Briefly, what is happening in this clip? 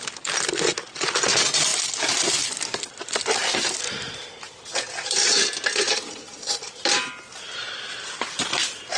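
Someone rummaging through stored tools and metal objects: irregular rustling, clinks and knocks as things are picked up and moved about.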